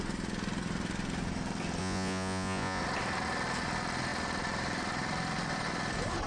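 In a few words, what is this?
city noise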